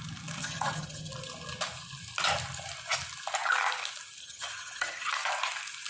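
Wet, coarsely ground tender coconut being spooned onto a ghee-greased tawa: soft plops of the paste and a few sharp clicks of the spoon against the pan.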